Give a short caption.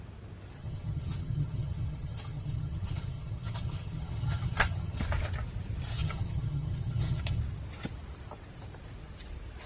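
Steady high-pitched insect chorus throughout.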